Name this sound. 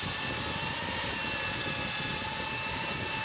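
belt sander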